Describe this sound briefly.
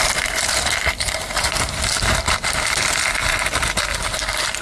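Close-miked handling sounds: a scatter of small taps and clicks.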